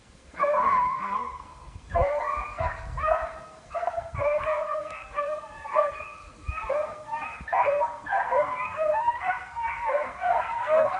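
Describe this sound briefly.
A pack of five beagles in full cry running a hare, several hound voices baying and overlapping.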